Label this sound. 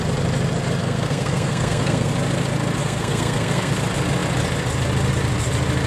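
tractor engine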